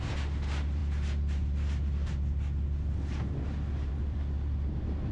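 Shrimp trawler's diesel engine running with a steady low drone. During the first three seconds there is a quick series of short scraping sounds, about three a second, over the engine.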